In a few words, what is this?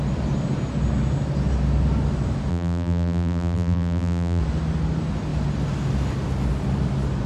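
ferry engine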